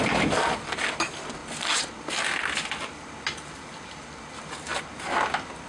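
Crackly rustling and crunching of a nylon winter parka as its wearer moves about, in a string of short bursts that are loudest in the first second, thin out after about three seconds, and return briefly about five seconds in.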